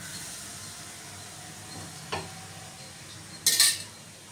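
Hot oil sizzling in a hollow of maida flour in a steel bowl, a steady faint hiss. There is a single tap about two seconds in and a short, louder burst of noise a little before the end.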